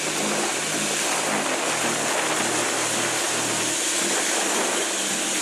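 Steady jet engine noise from a Boeing 787 Dreamliner taxiing past.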